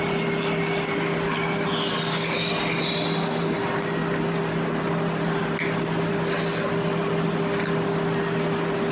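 Eating at a table: a metal spoon scraping and clicking in a plastic food tray, and chewing, with a few small sharp clicks, one a bit louder about five and a half seconds in. A steady low hum continues beneath.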